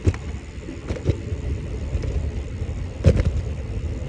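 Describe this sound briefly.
A bicycle being ridden: a steady low rumble of tyres and wind on the handlebar-held phone's microphone, with several sharp knocks and rattles from the bike, perhaps over bumps in the path.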